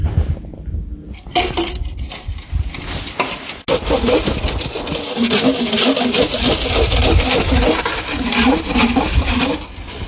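Metal stovepipe sections of a wood-burning tent stove being slid into one another: about four seconds in a long rasping, scraping metal-on-metal rub starts, with a wavering squeal under it, and it stops near the end.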